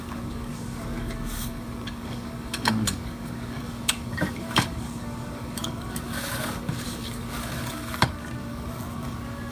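Chopsticks clicking against the hot pot and dishes in a handful of sharp knocks while noodles and food are eaten, over a steady low hum.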